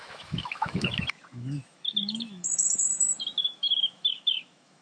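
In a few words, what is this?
kayak paddle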